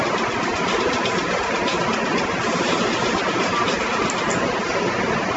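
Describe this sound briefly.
Steady, faint background hiss with no distinct events.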